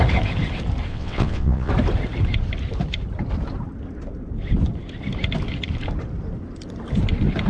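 Wind buffeting the microphone on an open boat, with a baitcasting reel being wound in short spells of fine clicking whirr.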